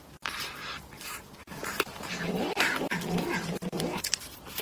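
A domestic cat making a low, wavering vocal sound while it eats a treat held in its front paws, lasting about two seconds from about two seconds in.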